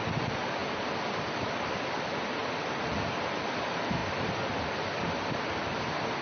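Steady rushing hiss of a tower air cooler's fan running, even and unchanging, with a few faint low knocks.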